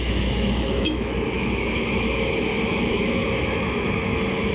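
Steady city street ambience: a constant hum and noise of traffic, with a low rumble that fades about halfway. Two brief sharp, high clinks come at the start and about a second in.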